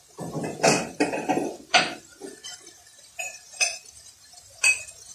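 A metal spoon clinking against kitchen containers while the next spice is fetched: a short scraping rustle at the start, then about six sharp clinks and taps spaced roughly a second apart.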